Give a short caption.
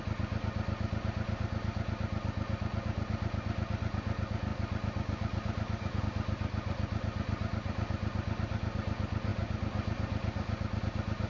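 1992 Honda XRV750 Africa Twin's V-twin engine idling steadily, with an even exhaust beat and no revving.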